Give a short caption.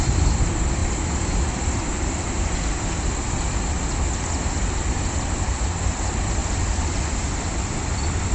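Container freight train running along the line at a distance, a steady low rumble.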